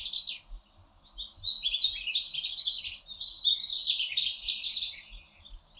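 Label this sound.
bird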